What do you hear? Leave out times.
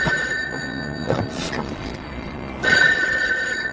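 Corded landline telephone ringing.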